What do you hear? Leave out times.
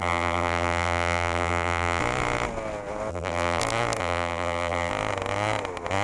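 Yamaha RX 180 two-stroke single-cylinder engine driving an off-road cross kart, revving up and down under throttle. It eases off and winds back up several times, with a few short breaks in the note between.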